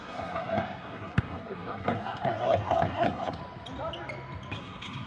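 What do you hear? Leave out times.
A basketball bouncing on a hardwood gym court, with players' voices calling out across the court.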